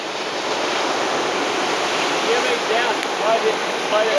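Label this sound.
surf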